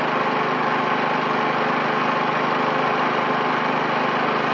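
Truck engine idling steadily, an even hum with no change in speed.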